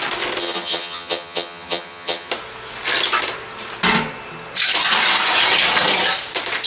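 Water being poured, with one loud rush lasting about a second and a half past the middle. Scattered knocks and clatter come from a large enamel stockpot being handled.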